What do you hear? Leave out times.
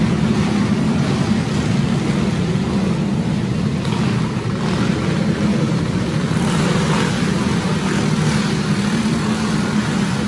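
Several dirt racing karts' small engines running steadily at low speed inside a covered arena, an even, continuous engine sound without revving.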